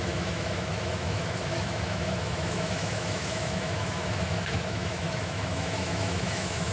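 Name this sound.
pressure cooker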